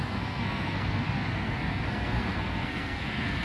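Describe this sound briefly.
Steady low wind rumble on the microphone, mixed with a Nissan Rogue SUV rolling slowly toward it in reverse.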